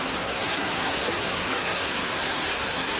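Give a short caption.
Steady outdoor background noise, an even rush, with a faint high-pitched pulsing tone running through it.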